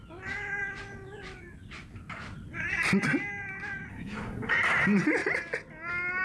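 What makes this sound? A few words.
cat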